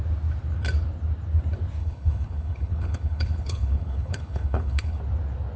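Scattered small clicks and taps, about eight of them, from hands working wires and metal parts at a flood light's wall-mounted junction box. They sit over a steady low rumble.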